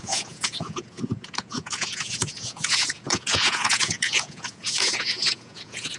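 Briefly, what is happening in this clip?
Stiff cardstock being folded along its score lines and creased by hand: irregular rustling and crinkling of paper, with a few sharp clicks.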